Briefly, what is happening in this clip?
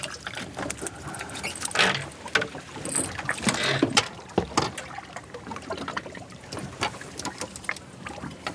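Water lapping and slapping against the hull of a boat sitting on the sea, with irregular small knocks and a few louder splashes.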